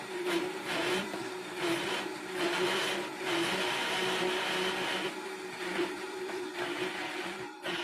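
High-powered countertop blender running at speed, blending a thick sea moss, cashew and celery juice quiche filling: a loud, steady whir, with a brief dip near the end.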